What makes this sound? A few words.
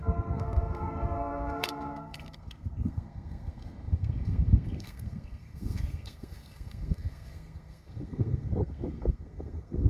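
train horn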